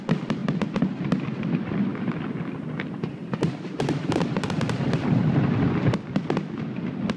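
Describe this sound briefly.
Aerial fireworks display: shells bursting in quick succession, a continuous run of sharp bangs and booms over a steady crackle.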